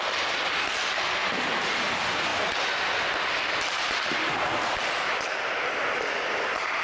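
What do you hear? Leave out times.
Hockey rink noise: the steady chatter of many voices, with scattered sharp knocks and clacks of sticks and pucks on the ice and boards.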